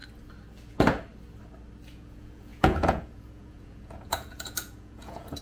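A spoon knocks twice on a bowl, each knock ringing briefly, while spice powder is spooned out. A few light sharp clicks follow near the end.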